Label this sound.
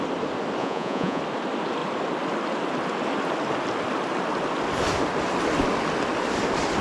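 river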